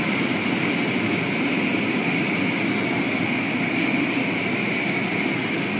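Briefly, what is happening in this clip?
Automatic tunnel car wash running: spinning cloth wash brushes and water spray working over a soaped SUV, making a steady, unbroken whirring hiss with a constant high whine.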